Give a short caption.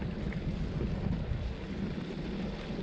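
Wind buffeting the microphone, with a few faint scattered clicks.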